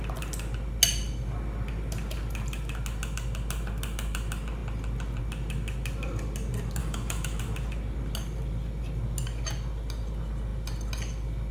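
A utensil stirring a thick flour-and-egg batter in a bowl, clicking rapidly against the sides, with one sharper knock about half a second in.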